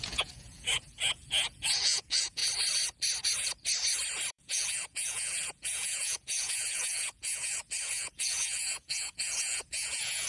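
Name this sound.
coucal chick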